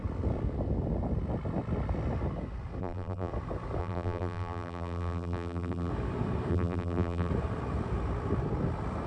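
An engine running steadily, a low rumble with a fast even pulsing.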